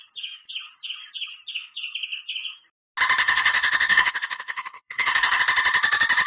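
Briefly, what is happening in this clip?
A run of separate animal calls. First a squirrel chatters in fast, high chirps.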